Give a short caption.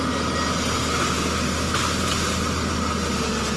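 JCB crawler excavator's diesel engine running steadily as the machine works, a low drone that rises and falls a little with the load, with a steady high whine over it.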